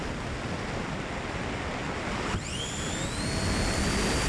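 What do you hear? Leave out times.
Wind noise from airflow over a Valenta Volcano RC sailplane's onboard camera as it glides.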